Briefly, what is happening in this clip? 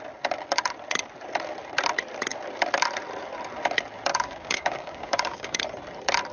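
Small plastic balls rolling down plastic rain-gutter chutes, with many sharp clicks and knocks as they strike the gutter walls and joints.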